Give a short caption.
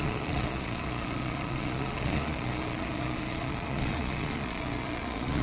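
Portable petrol generator running steadily as it powers an airless paint sprayer, with the hiss of the spray gun as paint goes onto a concrete pillar.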